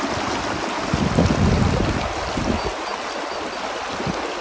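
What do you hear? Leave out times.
Shallow mountain stream, the Tuolumne River, running steadily over rocks and gravel.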